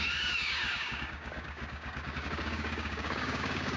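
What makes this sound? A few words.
ATV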